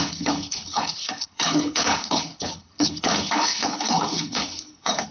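Steel spoon stirring and scraping a tempering of mustard seeds and chana, urad and moong dal in a stainless steel pan, a string of irregular metallic scrapes and clinks, a few a second. The dals are being roasted in a little oil until they turn reddish-brown.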